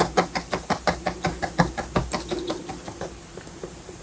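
Felting needle stabbing quickly into loose wool over a foam mat: faint rapid taps, about five or six a second, that die away a little after halfway.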